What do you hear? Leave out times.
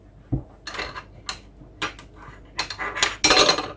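Kitchen clatter of a steel saucepan and utensils being handled on a stovetop: a string of knocks and clicks.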